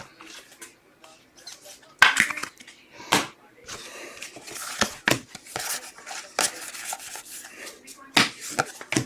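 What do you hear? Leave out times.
Trading cards and their packaging handled on a tabletop: scattered sharp clicks and taps, about seven of them, with soft rustling and sliding of card stock and wrappers between.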